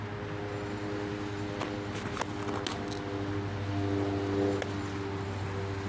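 A few sharp smacks of a softball popping into a catcher's leather mitt, the loudest two about two and two and a half seconds in, over a steady low hum.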